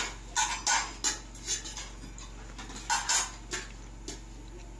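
Spoons and forks clinking against plates as food is served and eaten: a string of short, irregular clinks, busiest in the first second and a half and again about three seconds in.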